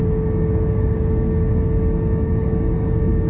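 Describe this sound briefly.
Jet airliner cabin noise in the climb after take-off, heard inside the cabin: a steady low rumble and rush from the engines and airflow.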